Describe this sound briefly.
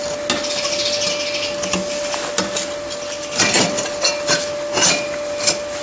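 Hammer blows on steel as a cut steel disc is knocked into a rolled steel band to form a railway wagon wheel, each strike ringing. The blows come in short groups.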